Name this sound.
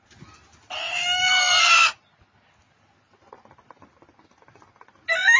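rooster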